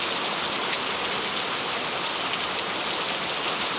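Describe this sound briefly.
Steady rain falling, a faint, even hiss that does not change.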